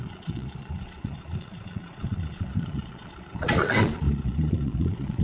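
Tractor engine running steadily while its rear-mounted disc implement works through dry grass and brush, with a rough low rumble. A brief loud burst of noise comes about three and a half seconds in.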